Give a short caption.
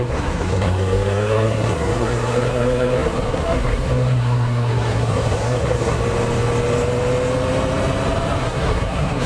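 Motorcycle engine pulling through the gears: its pitch climbs steadily, drops back at each shift and climbs again.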